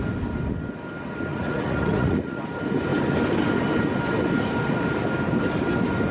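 Union Pacific diesel freight locomotive approaching at track speed, its engine a steady rumble with a thin high whine over it.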